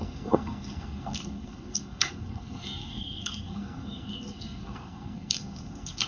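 Close-miked chewing of fufu with peanut soup, with scattered short wet clicks and squelches from the mouth and from fingers working the soft fufu and soup on the plate.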